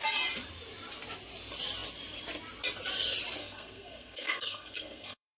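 Steel spoon stirring rice, water and chopped vegetables in an open pressure cooker, scraping and clinking sharply against the pot a few times. The sound cuts off suddenly about half a second before the end.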